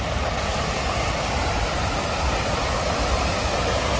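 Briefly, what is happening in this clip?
Steady rushing of water spilling down a small stepped stream channel over rocks, with a low rumble underneath.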